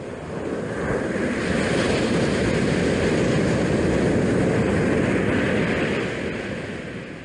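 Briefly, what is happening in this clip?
Wind rushing over an action camera's microphone, swelling and easing in gusts.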